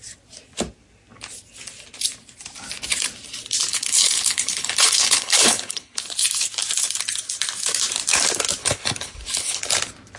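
Foil wrapper of a Magic: The Gathering Modern Horizons 2 set booster pack being torn open and crinkled by hand. It starts about three and a half seconds in after a few faint taps, with one sharp loud crackle near the end.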